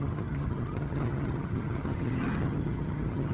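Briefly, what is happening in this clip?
Motorcycle riding at a steady cruising speed, a steady engine drone mixed with road and wind noise.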